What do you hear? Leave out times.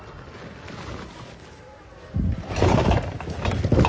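Hands rummaging through a bin of mixed secondhand goods: irregular knocks, clatters and rustles as plastic containers, fabric and other objects are shoved aside.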